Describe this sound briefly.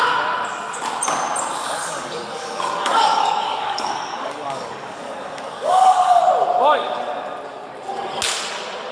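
A handball rally: the small rubber ball strikes the court walls and floor again and again in sharp slaps that echo in the enclosed court, mixed with players' voices.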